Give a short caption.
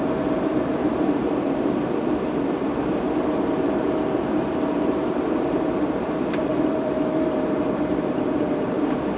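Steady engine and road noise heard inside a moving car's cabin, with a faint steady whine.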